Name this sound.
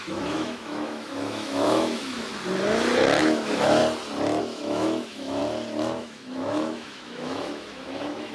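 car engine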